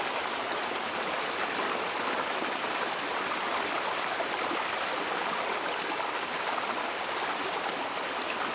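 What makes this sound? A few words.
creek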